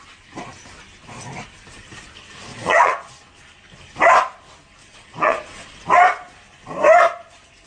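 Border collie barking: five loud, short barks about a second apart, starting about three seconds in, after a few fainter sounds.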